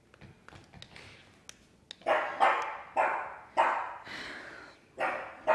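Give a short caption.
Pug barking.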